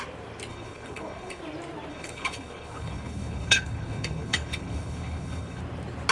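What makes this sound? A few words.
cutlery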